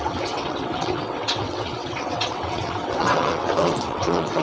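Fish curry simmering in a pot on the stove: a steady low bubbling hiss with small pops throughout, and one sharp click a little under four seconds in.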